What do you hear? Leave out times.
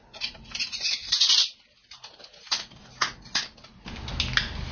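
Aluminium Peak Design Travel Tripod being folded and collapsed by hand: a run of irregular clicks and clacks from its lever leg locks and leg sections.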